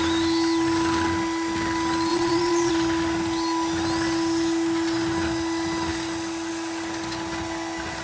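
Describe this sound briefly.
PYE BV6 vacuum cleaner switched on.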